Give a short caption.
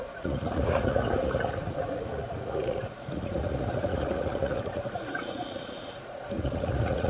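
Scuba diver breathing through a regulator underwater.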